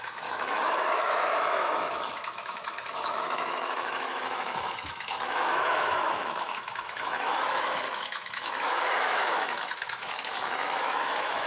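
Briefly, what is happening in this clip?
PRC QX4 1/18-scale RC crawler driving.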